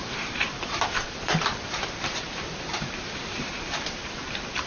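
Small, irregular clicks and ticks of a man eating and chewing, a handful over a few seconds, over a steady faint hiss.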